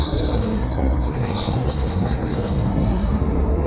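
A small songbird singing: quick runs of short, high notes in several phrases during the first three seconds, over steady low outdoor background noise.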